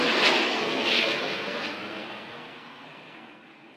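An airplane passing overhead: a broad rushing noise that fades steadily away to silence.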